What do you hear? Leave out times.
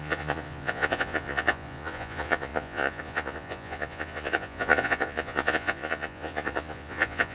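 Two chickens pecking seed from a clear plastic bowl.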